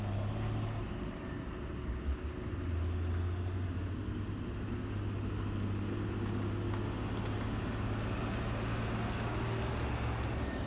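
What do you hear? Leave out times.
Heavy diesel dump truck engine labouring as it crawls through deep mud, its note stepping up and down with the throttle.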